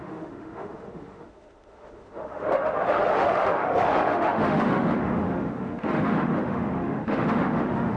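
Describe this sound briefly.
Explosions in a barrage, one blast after another over a heavy rumble.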